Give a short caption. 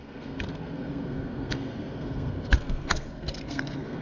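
Air-cooled flat-six of a 1973.5 Porsche 911T idling steadily at warm idle, with sharp clicks and knocks of the camera being handled close by.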